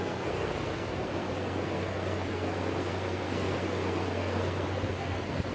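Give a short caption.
Ocean surf breaking on the beach, heard as a steady, even wash.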